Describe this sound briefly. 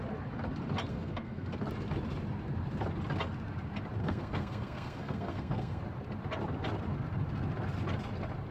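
Kerr Stuart Wren class narrow-gauge steam locomotive heard from its footplate while under way: a steady running rumble and rattle, with scattered short clicks from the wheels and track.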